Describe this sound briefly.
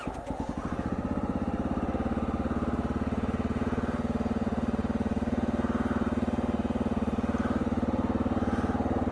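Dual-sport motorcycle engine running at low revs as the bike pulls away and rolls along slowly.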